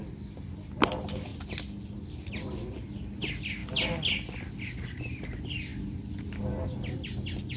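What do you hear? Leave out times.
Birds chirping: quick series of short, high chirps, each falling in pitch, over a steady low hum.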